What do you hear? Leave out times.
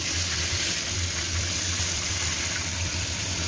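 Steak sizzling in oil in a small frying pan, over a steady low mechanical hum.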